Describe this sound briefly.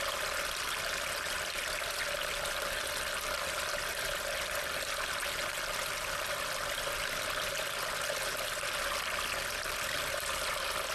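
Steady rain falling on the woodland floor and leaves, picked up by a trail camera's microphone as a continuous even hiss.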